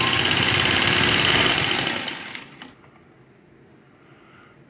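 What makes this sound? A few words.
sewing machine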